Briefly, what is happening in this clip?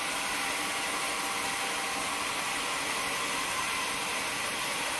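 Band sawmill running with its blade cutting lengthwise through a teak log, a steady mechanical drone under a hissing sawing noise.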